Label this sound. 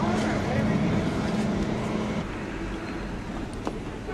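street traffic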